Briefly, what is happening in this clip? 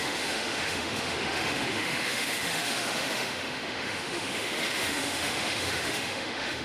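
Double-stack intermodal freight train's well cars passing at speed: a steady roar of steel wheels on rail with a clatter of wheel clicks and intermittent high-pitched wheel squeal.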